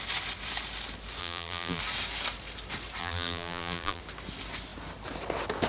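Rustling and handling noise as cloth rags are shifted in a plastic bucket and a vinyl-covered owner's manual is pulled out, with a few sharp clicks and knocks near the end.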